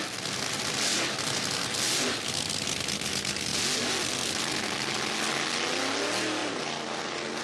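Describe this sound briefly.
Supercharged nitro Funny Car V8 running at idle, loud and crackling with rapid machine-gun-like popping from the open exhaust. The sound begins abruptly and keeps going throughout.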